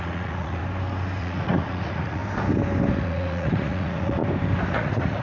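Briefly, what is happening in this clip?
Diesel engines of a Komatsu excavator and a Ford L9000 dump truck running steadily.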